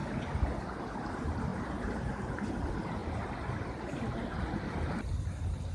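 Steady rush of running spring water, cutting off abruptly about five seconds in, over a constant low rumble.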